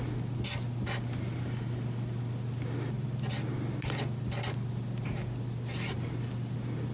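Felt-tip marker writing on paper: about half a dozen short, faint scratching strokes as letters and bond lines are drawn, over a low steady hum.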